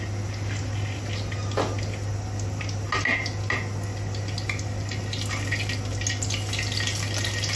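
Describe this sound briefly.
Oil heating in a karahi over a gas flame with bay leaves in it, starting to sizzle.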